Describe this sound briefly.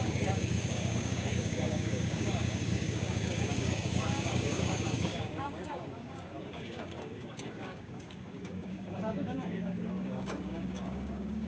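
Off-road buggy's engine running steadily.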